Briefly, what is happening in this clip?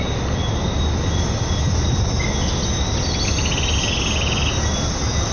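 Rainforest ambience: a steady rush of falling water under a chorus of insects, with thin steady high trilling tones and scattered chirps.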